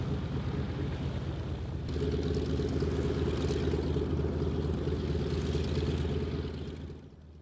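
A Mitsubishi Zero fighter's 14-cylinder twin-row radial piston engine running on the ground at low power, with a steady, rapid run of firing pulses. The sound grows fuller and louder about one and a half seconds in and fades away near the end.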